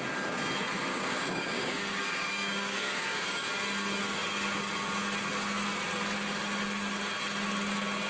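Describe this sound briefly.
Mosquito single-seat ultralight helicopter running and hovering.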